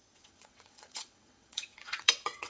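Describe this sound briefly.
An egg tapped against a small stainless steel bowl and cracked into it.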